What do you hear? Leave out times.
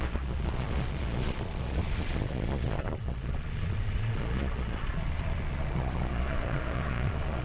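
Wind rushing over the microphone from a moving van, over the steady low hum of its engine and road noise.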